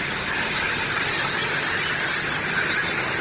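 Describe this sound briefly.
A large troop of long-tailed macaques squealing and screaming all at once in a mass fight: a dense, unbroken chorus of many overlapping high-pitched calls.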